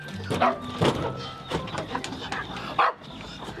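A run of short animal calls, about two a second.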